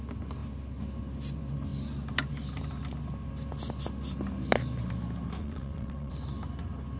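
Light plastic clicks and rattles of a wiring connector being handled at a car's accelerator pedal sensor, with a few very short hisses of an aerosol spray, over a steady low hum.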